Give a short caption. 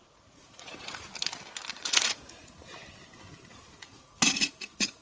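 A spoon scraping and clinking in a bowl.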